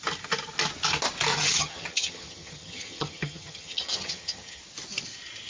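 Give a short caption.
Plastic Lego bricks and a Lego truck model clicking and knocking as they are handled and set down on a wooden table.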